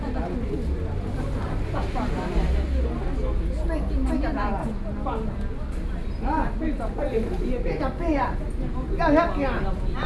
National Yang-Ming University Hospital, Yilan City - In the hospital lobby
In the hospital lobby, Old people are waiting to receive medication, Between incoming and outgoing person, Binaural recordings, Zoom H4n+ Soundman OKM II
Yilan County, Taiwan, 5 November, 08:51